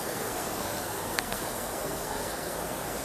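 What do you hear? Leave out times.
Storm-swollen river running in flood: a steady, even rush of fast, muddy water.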